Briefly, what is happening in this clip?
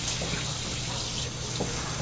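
Tap water spraying steadily from a shower-style spray head onto a gutted fish on a plastic cutting board, an even hiss.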